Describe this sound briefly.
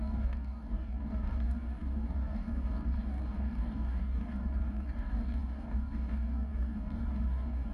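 Wind buffeting the microphone of a bike-mounted GoPro on a road bike riding at about 36 km/h: a loud, steady low rumble.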